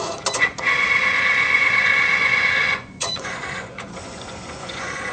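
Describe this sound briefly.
Cricut Explore Air 2 cutting machine running a cut: its motors whine steadily as the carriage drives the blade over the cardstock.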